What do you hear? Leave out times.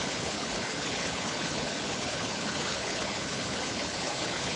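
A small river in flash flood, its muddy water running fast and churning over rocks: a steady, unbroken rush of water.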